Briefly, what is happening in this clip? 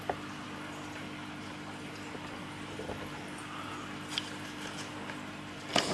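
Steady low hum of aquarium equipment with water trickling and circulating in the tank.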